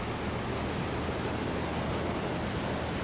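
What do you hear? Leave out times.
Steady, loud rushing noise from outside a moving off-road vehicle: wind on the microphone and the river rapids alongside, over a low engine hum.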